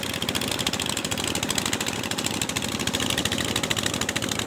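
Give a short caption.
Diesel engine of a wooden river passenger boat running steadily under way, a fast, even chugging.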